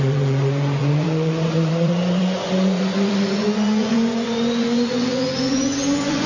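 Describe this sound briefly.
Car engine revving.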